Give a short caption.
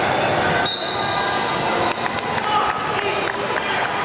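Basketball dribbled and bouncing on a hardwood gym floor, amid a steady mix of shouting players and spectators that echoes around the large hall.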